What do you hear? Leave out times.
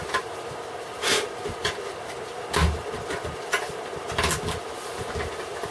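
Plastic BlueBrixx building bricks being handled and pressed together: scattered sharp clicks and short rattles over a faint steady hum.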